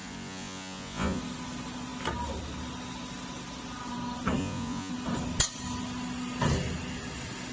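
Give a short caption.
A CNC sheet-metal corner forming machine running with a steady hum.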